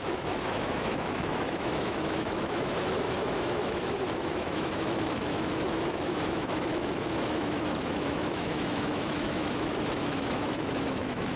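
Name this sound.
car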